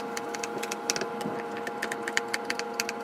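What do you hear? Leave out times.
Knife cutting raw layered baklava into squares in a metal baking tray.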